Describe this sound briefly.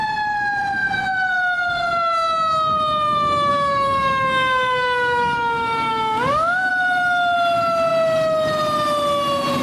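Fire engine siren wailing as the engine responds.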